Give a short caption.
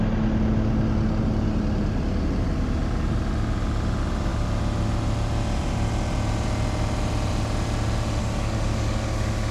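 A vehicle engine running steadily at an even speed, a continuous low drone.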